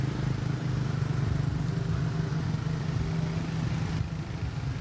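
An engine idling: a steady low hum that eases slightly about three and a half seconds in.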